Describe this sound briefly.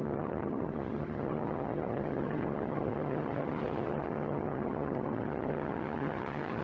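Steady wind noise buffeting the microphone of a camera on a moving bicycle.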